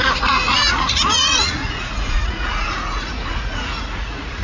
East Riding of Yorkshire, UK - Guillemots ... mostly ...
Guillemots ... mostly ... guillemots calling on the ledges of RSPB Bempton Cliffs ... bird calls from gannet ... kittiwake ... razorbill ... lavalier mics on a T bar fastened to a fishing landing net pole ... some windblast and background noise ...
24 May, ~06:00